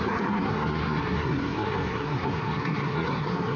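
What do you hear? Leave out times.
Hitachi EX200 excavator's diesel engine running steadily under load as the boom and bucket push against the ground to reseat a thrown crawler track, with a thin steady whine and a few sharp metallic knocks.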